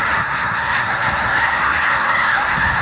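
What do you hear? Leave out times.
A huge flock of snow geese calling all at once, a dense, unbroken din of honking, as the birds lift off the water, with a low rumble underneath.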